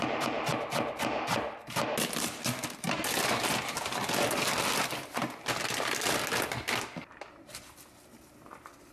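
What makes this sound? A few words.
knife chopping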